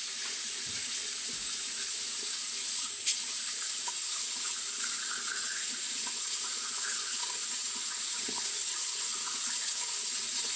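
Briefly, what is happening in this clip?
Running water, a steady hiss that grows gradually louder.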